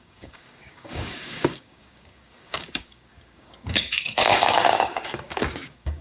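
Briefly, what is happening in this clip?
Plastic toy launcher set and its cardboard box being handled: a string of scattered knocks and clacks.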